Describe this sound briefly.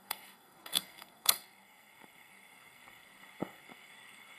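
A pocket lighter struck a few times with sharp clicks.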